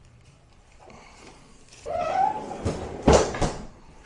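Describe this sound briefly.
A stainless French-door refrigerator's freezer drawer being handled: a few sharp knocks.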